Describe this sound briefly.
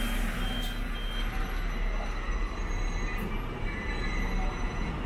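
Hong Kong double-decker tram running with a steady rumble.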